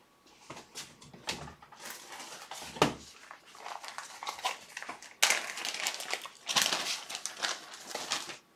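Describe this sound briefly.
Someone rummaging through fly-tying materials on a shelf: rustling of plastic bags and packets, with a few knocks and thuds.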